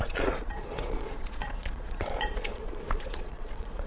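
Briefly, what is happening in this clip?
Close-miked mouth sounds of a person eating instant noodles: strands slurped up from chopsticks, with wet chewing between mouthfuls.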